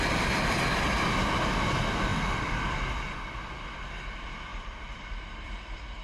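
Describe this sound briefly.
Freight train passing through a station.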